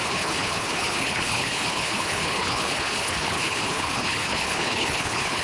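Steady rain falling on paving stones and lawn: an even hiss, with a few faint drop ticks.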